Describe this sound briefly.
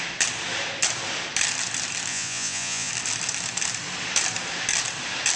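Group percussion performance on improvised objects.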